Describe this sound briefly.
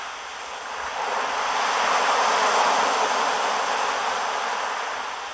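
Sea surf breaking and washing up a sandy beach.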